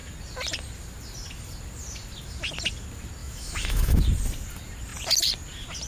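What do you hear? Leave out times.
European starlings feeding and giving short, scattered chirps.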